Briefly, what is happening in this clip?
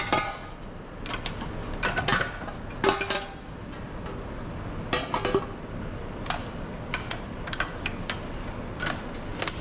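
Irregular metallic clinks and knocks as a removed engine oil pan is handled and shifted in a bench vise.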